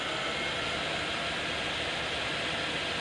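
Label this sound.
blower motor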